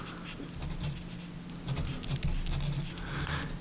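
Pen writing on paper: faint scratching strokes and small ticks as symbols of an equation are written.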